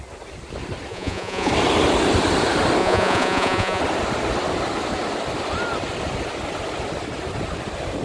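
Ocean surf on a sandy beach: a wave breaks about one and a half seconds in and its wash runs on, slowly fading, with wind buffeting the microphone.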